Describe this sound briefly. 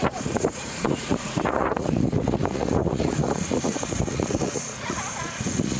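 People talking on and off, over a steady low engine-like hum.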